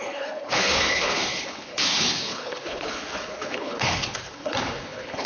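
A handful of irregular thuds ringing in a large gym hall, a basketball bouncing on the court floor; the loudest comes about one and a half seconds in.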